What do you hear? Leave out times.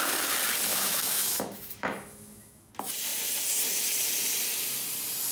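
Hot copper bar sizzling on a block of ice, the melting ice hissing into steam.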